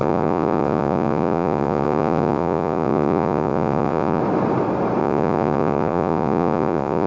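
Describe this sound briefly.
Steady road and tyre noise of a car cruising at about 100 km/h, heard from inside the cabin, with no change in level throughout.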